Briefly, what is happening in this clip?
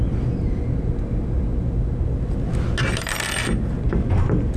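Small clicks and clinks of hands working small metal hardware against clear acrylic printer parts.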